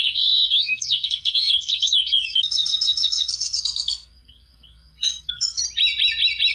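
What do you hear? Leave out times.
Songbirds singing in bursts of clear whistled phrases and fast trills.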